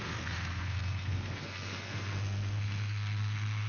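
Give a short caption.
Boeing B-17G Flying Fortress's four Wright Cyclone radial engines droning with a deep, slowly shifting note.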